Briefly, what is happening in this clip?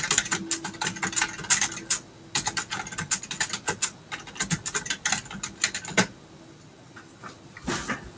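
Typing on a computer keyboard: fast runs of key clicks, broken by a few short pauses.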